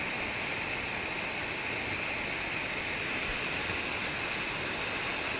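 Steady rush of whitewater rapids on a creek running high with spring runoff.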